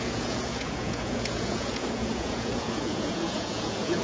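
Steady rushing background noise with a faint low hum that fades out in the first two seconds.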